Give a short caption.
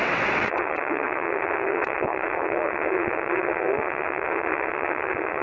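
Weak single-sideband voice signal from an amateur station on the 40-meter band, heard through a transceiver's receiver. The distant operator's voice lies barely above a steady band-noise hiss: the signal has dropped down into the receiving station's noise floor.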